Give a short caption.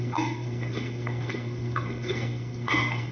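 Handling noises from a rubber GP-5 gas mask as its canister filter is screwed onto the 40 mm threaded port: a few short squeaks and clicks.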